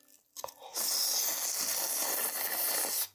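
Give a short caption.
Close-miked eating sounds of spicy instant ramen noodles: several long, loud slurps with wet chewing and lip smacking in between.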